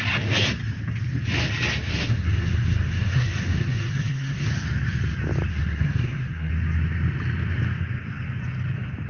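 Lions walking close past through dry grass, with soft rustling early on, over a steady low rumble. A few faint high chirps come near the end.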